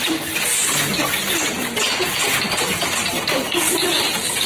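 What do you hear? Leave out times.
Continuous wet kissing: many lip smacks and mouth clicks in quick succession, with soft murmuring from the voice underneath.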